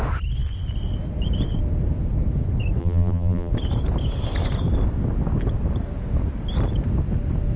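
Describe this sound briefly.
Strong wind buffeting the camera's microphone with a steady low rumble.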